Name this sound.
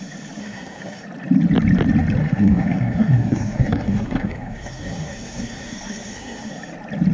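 scuba regulator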